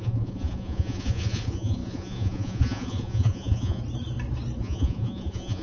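Pet rats giving short, high, repeated squeaks, mostly in the second half, and rustling in wood-shaving bedding, over a steady low hum.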